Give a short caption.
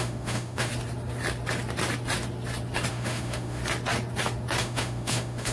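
A deck of tarot cards being shuffled by hand: quick, irregular card snaps all through, over a faint steady low hum.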